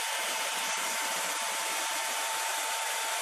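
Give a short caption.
Sanyo blower fan running steadily, a very noisy rush of air with a steady whine in it, forcing air onto the underside of a laptop motherboard beneath the CPU.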